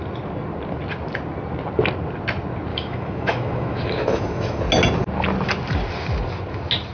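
Close-miked eating sounds of a person chewing and slurping thick Penang laksa rice noodles, with many small wet mouth clicks and a brief louder rush of noise about four seconds in.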